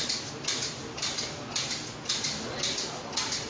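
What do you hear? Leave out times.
Automatic fried-rice machine's wok tumbling rice over the gas flame.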